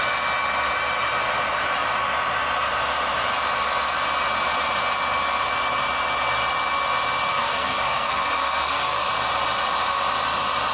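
Roco H0-scale TEE RAm diesel railcar model running, its ESU sound decoder playing the diesel engine sound through a tiny onboard speaker, heard as a steady thin hiss with no low end and a faint high whine running through it. One sharp click near the end.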